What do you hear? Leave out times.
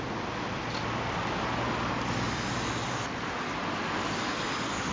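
Cordless drill working at the bike-lane edge line, unscrewing reflective road studs (cat's eyes) from the pavement, over steady street traffic.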